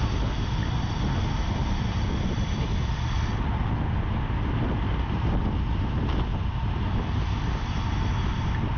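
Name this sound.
wind noise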